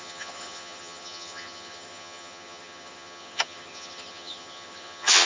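A single rifle shot about five seconds in, sudden and loud with a short decay, fired from the hunter's rifle at a wild cuy. A smaller sharp click comes shortly before it, over faint outdoor background.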